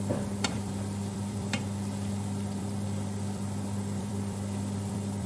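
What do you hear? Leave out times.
Oil sizzling steadily as a pan of tofu balls deep-fries, over a steady low hum.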